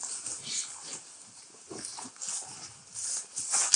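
Standing winter wheat rustling as stalks and ears brush against clothing and legs of people walking through the crop, in short irregular swishes that grow louder near the end.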